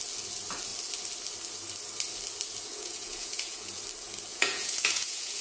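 Chopped garlic sizzling steadily in hot olive oil in a stainless steel frying pan. Near the end a metal spoon stirs it, scraping across the pan several times.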